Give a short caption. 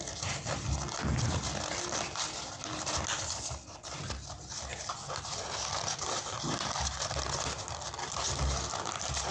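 Stiff chart paper rustling and crinkling as fingers open out the folded petals of a paper lotus, with irregular sharp crackles.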